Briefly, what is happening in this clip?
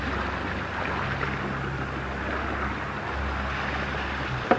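Small motor launch under way: a steady low motor drone with water rushing and splashing along the hull. A couple of sharp knocks are heard late on.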